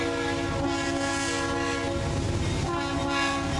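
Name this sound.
train horn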